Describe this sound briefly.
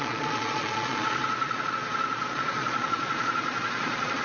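South Bend 13-inch metal lathe running at top speed while taking a cut on a steel bar, with a steady, slightly wavering whine from its slipping motor drive belts, which are too loose.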